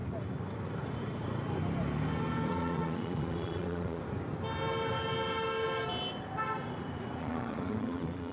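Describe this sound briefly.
Street traffic noise with steady engine and road sound.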